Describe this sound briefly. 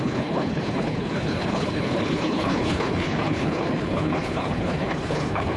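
Train wheels rolling on the rails close by, clattering over the rail joints.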